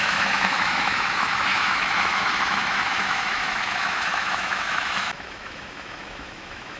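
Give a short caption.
Eels sizzling in a clay pot.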